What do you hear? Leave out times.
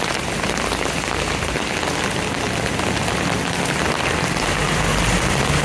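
Steady rain, with many sharp separate drop ticks throughout.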